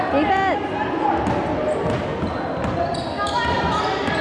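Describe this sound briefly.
Live basketball game sounds echoing in a gym: a ball dribbling, sneakers squeaking on the hardwood court, and players' and onlookers' voices.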